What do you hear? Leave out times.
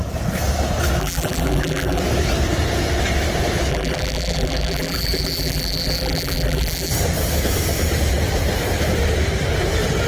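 TasRail diesel freight train passing close by.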